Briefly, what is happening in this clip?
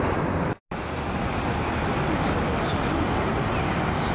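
Steady outdoor city background of road traffic, with wind noise on the microphone.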